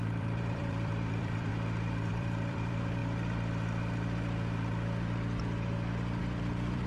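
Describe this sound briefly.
Allis-Chalmers WD45 tractor engine running steadily under load while pulling a McCormick No. 10 grain drill, with the drill rattling along behind.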